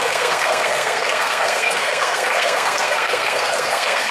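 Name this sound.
fountain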